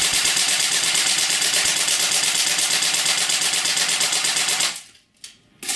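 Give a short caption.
A&K PKM airsoft electric machine gun (AEG) firing on full auto: rapid, evenly spaced shots in two long bursts.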